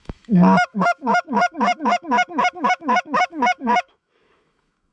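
Goose honks: one long note, then a rapid, even run of about a dozen short falling honks, about four a second, that stops abruptly about four seconds in.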